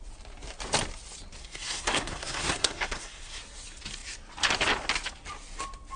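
Paper rustling and crinkling in a run of short bursts as pages of a bound set of project drawings are flipped and a drawing sheet is opened out. The loudest rustle comes about four and a half seconds in.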